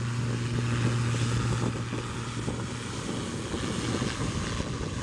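Airbus A340-300's four CFM56 turbofan engines running at low power on the ground, a steady low rumble. A low hum in the rumble fades out about two seconds in.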